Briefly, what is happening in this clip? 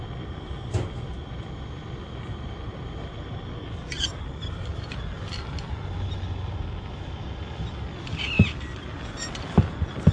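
A steady low rumble with a few sharp clicks and taps as a gas-heated soldering copper is worked against a galvanized sheet-metal seam.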